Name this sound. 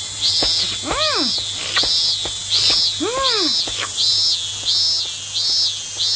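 cicada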